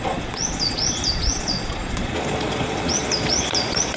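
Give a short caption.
A songbird repeating short rising-and-falling whistled calls in quick groups of two to four, with occasional sharp clicks.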